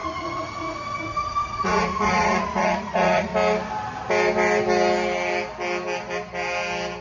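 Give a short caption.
Vehicle siren winding up in a slow rising wail.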